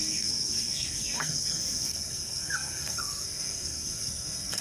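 Outdoor ambience of insects buzzing steadily at a high pitch, with a few short, falling bird chirps over it.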